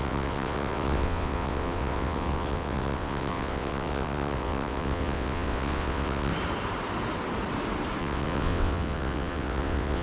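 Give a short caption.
Heavy ocean surf churning against rocks, a steady rush of breaking waves, with wind rumbling on the microphone.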